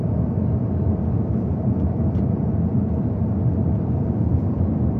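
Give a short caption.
Steady low drone of an airliner in flight, heard from inside its crew rest compartment: engine and airflow noise, with a few faint clicks.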